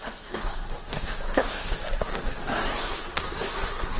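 Cardboard shipping box being opened and handled: flaps rustling and scraping, with irregular knocks and clicks as the box is tipped and the wheel inside shifts.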